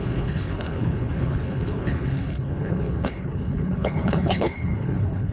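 Sharp metallic clinks from a spoked motorcycle wheel with an aluminium hub as it is handled: one clink a little before halfway, then a quick run of clinks, the loudest ringing briefly, and one more near the end. A steady low rumble runs underneath.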